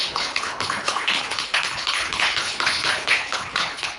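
Applause, individual hand claps standing out.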